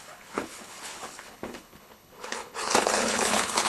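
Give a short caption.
Scissors cutting through packing tape on a cardboard box: irregular stretches of scraping and rustling of tape and cardboard, with a few sharp clicks.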